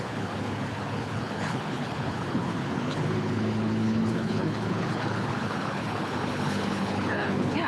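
Street traffic: a motor vehicle's engine running close by, a steady low hum that grows louder a few seconds in.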